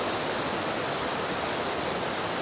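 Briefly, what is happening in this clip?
Steady rush of a mountain stream and waterfalls in a gorge, an even, unbroken noise.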